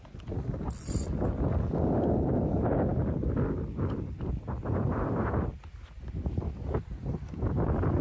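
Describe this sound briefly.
Wind buffeting the phone's microphone in strong gusts, rising and falling with brief lulls.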